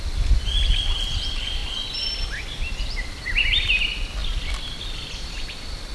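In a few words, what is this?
bird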